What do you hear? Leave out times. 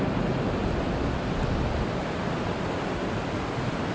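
Steady rush of fast river rapids tumbling over rocks, with wind rumbling on the microphone.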